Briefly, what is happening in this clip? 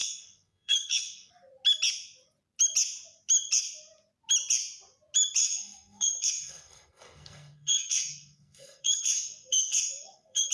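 Sooty-headed bulbul fledglings, about 20 days old, giving loud begging calls to be fed.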